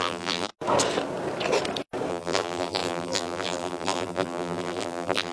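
Close-miked eating sounds: a person chewing and biting into a large burger, with many short, sharp crackles and crunches. The sound drops out twice, very briefly.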